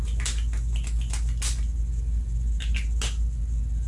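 Small sharp clicks and taps from handling a small perfume sample bottle, its cap and spray nozzle, coming in quick clusters in the first two seconds and again around three seconds in, over a steady low hum.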